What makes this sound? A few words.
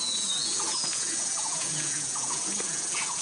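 bird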